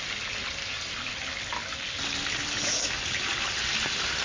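Chunks of catla fish sizzling in hot oil in a large iron karai, a steady hiss with small clicks of the metal spatula, swelling briefly about three seconds in.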